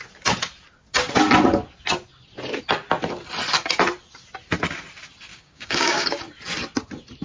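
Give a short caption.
A heavy cleaver-style knife chopping and trimming green bamboo: irregular sharp knocks of the blade on the bamboo.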